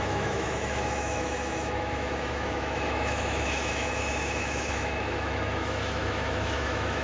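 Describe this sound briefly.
Wood lathe running steadily while a hand-held metal turning tool scrapes and cuts the spinning wooden table leg.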